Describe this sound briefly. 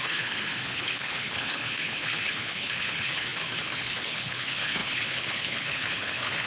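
HO scale model freight train running along the track: a steady rolling hiss of the cars' wheels on the rails, with many quick clicks and rattles as the wheels cross the track.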